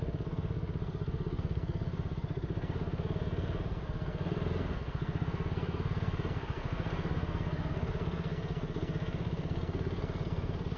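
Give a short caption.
A motor vehicle's engine running steadily at an even pitch.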